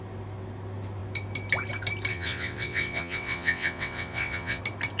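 Paintbrush being rinsed in a glass jar of water, its handle clinking rapidly against the glass, about five ringing clinks a second, starting about a second in.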